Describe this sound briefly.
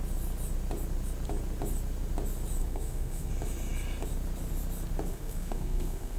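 Stylus writing on an interactive touchscreen display: faint short taps and strokes of the pen tip on the screen, over a steady low hum.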